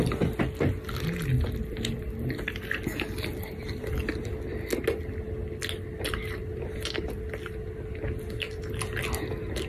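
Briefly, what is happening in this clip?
Close-up mouth sounds of a person chewing a bite of an everything bagel sandwich with egg, cheese and chorizo: faint, irregular small clicks and smacks. A low steady hum sits underneath.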